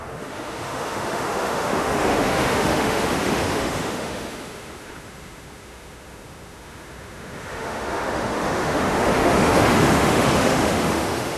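Sea waves breaking and washing up on a beach: two waves, each rising to a peak of surf noise over a few seconds and then fading, about seven seconds apart.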